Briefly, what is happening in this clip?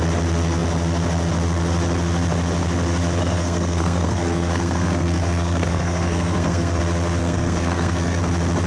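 Airboat's engine and air propeller running steadily under way, a loud, even drone that holds a constant pitch throughout.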